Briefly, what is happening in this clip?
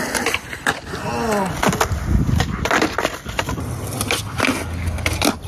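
Skateboard wheels rolling on concrete, broken by several sharp tail pops and clacking board landings.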